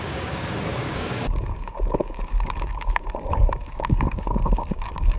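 Underwater sound picked up by a camera below the surface: a dull steady wash, then, from about one and a half seconds in, muffled gurgling with many irregular bubbly clicks and pops over a low rumble.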